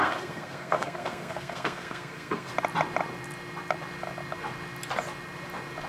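Eating and handling noises as someone eats a piece of pancake with his fingers over a plate: a sharp click just after the start, then scattered light clicks, smacks and rustles, over a steady faint hum.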